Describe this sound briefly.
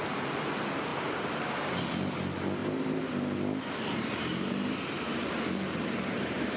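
Busy city road traffic: a steady rush of passing cars.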